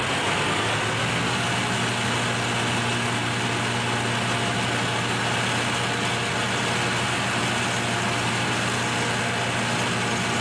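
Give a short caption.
A tractor engine runs at a steady speed, driving a Bush Hog TD1500 batwing turf mower.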